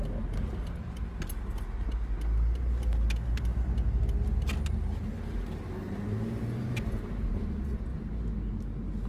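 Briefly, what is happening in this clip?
BMW Z4 2.5i roadster driving with the top down: a steady low rumble of its 2.5-litre straight-six engine and road noise, heard from the open cabin, with scattered light clicks.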